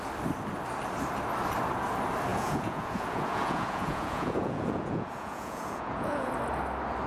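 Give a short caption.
Steady rushing noise of riding a bicycle: wind on the microphone and tyres rolling on a paved path.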